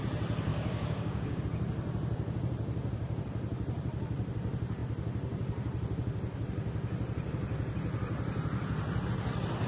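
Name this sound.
engine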